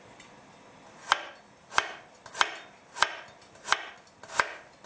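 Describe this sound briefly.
Kitchen knife slicing a red radish on a wooden cutting board. A few single knocks come first.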